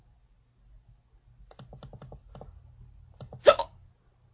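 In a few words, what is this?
hiccup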